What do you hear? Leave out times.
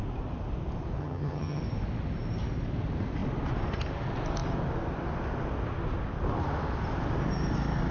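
Steady city street traffic noise from passing vehicles.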